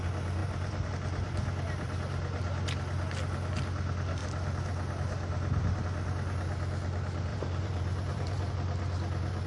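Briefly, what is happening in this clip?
A vehicle engine idling with a steady low hum, under indistinct voices and a few sharp clicks.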